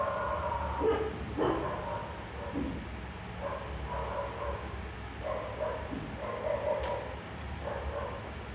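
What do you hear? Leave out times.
An animal's short, high-pitched cries, repeated over and over in short bursts.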